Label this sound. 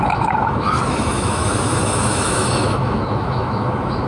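bong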